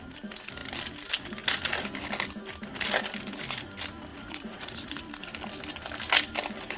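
Foil wrapper of a Panini Select trading-card pack crinkling and tearing as it is ripped open by hand, in quick irregular crackles.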